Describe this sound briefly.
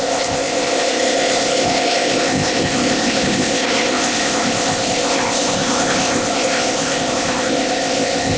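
AC service jet pump running with a steady motor hum while its spray gun hisses a high-pressure water jet onto an air conditioner's indoor unit.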